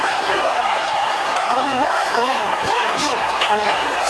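Arena crowd cheering and shouting after a knockout, many voices overlapping in a loud, continuous roar.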